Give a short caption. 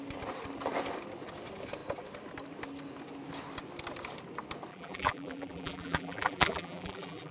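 Scattered light metallic clicks and taps as small bolts are fitted and nipped up with an Allen key on a mower's handlebar bracket.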